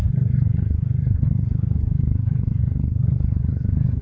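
Car engine idling, heard from inside the cabin as a steady low hum with a fast, even pulse.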